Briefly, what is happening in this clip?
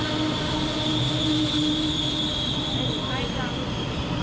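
Taiwan Railways electric commuter train pulling in alongside an underground platform and slowing to a stop.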